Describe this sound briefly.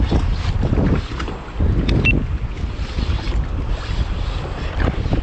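Wind buffeting the microphone in a steady, gusting rumble, with sea water lapping around a kayak.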